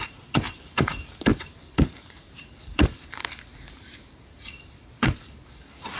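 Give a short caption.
Metal digging spade chopping into hard, stony soil around a wild yam tuber: about seven sharp separate strikes over the first two-thirds.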